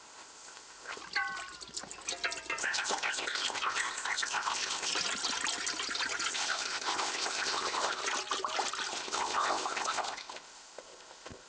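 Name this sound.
pouring water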